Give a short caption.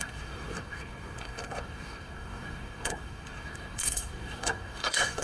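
Ratcheting wrench clicking as it turns out a rear brake caliper bolt: scattered ticks.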